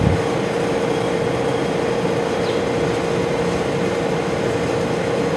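Steady background hum and hiss of room noise, with a soft low thump just after the start.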